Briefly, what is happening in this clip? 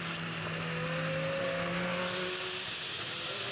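Yamaha R6 inline-four with a Termignoni full exhaust, heard from on the bike, revving up and easing off again and again so its pitch rises and falls, loudest in three pulls. A steady rush of wind over the microphone runs underneath.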